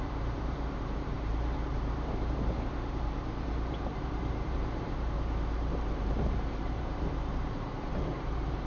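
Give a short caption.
A small river ferry's engine running steadily, a constant low hum with steady engine tones over it.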